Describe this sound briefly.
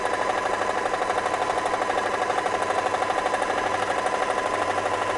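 Singer FM 2250 electric sewing machine running and stitching cloth, its needle mechanism going in a fast, even rhythm.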